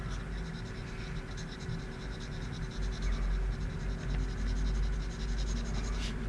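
Pencil scratching on paper in quick, short, repeated strokes while shading a sketch, over a low steady hum.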